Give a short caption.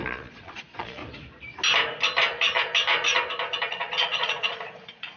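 Steel hand tools and bolts knocking and clanking on a steel tractor hitch frame while a PTO drive shaft is being coupled.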